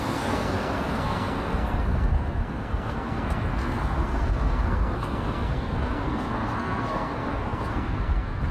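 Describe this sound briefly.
Road traffic noise: a steady wash of passing cars with a low rumble, and faint, indistinct voices.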